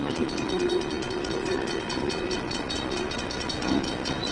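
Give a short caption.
A DC class diesel-electric locomotive's engine running steadily with a rhythmic throb as the locomotive moves slowly.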